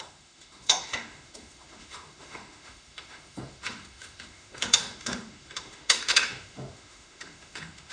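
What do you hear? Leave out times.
Irregular clicks, taps and light metal clatter of hand tools and small steel parts being handled during reassembly work on a tractor engine.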